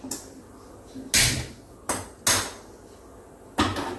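A hand-held spark gas lighter clicked three times in quick succession at a gas stove burner to light it, then a clay pot knocks down onto the burner's metal pan support near the end.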